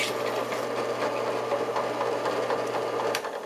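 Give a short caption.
Drill press motor running steadily as a screw drill and countersink bit cuts into plastic pipe.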